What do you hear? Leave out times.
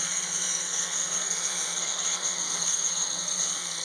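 DeWalt angle grinder running with a steady high whine as it surface-grinds the face of a hardened steel workpiece turning in a mini lathe's chuck, over the hum of the lathe's electric motor.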